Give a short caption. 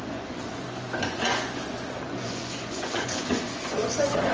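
Small tabletop etching press being hand-cranked, its steel roller and felt-covered bed rolling through with a few knocks.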